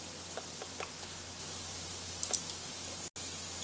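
A few faint, scattered computer clicks at the desk over a steady low electrical hum.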